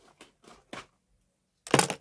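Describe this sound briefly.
A foil-backed plastic pouch being cut open with a small knife: faint scattered crinkles and clicks.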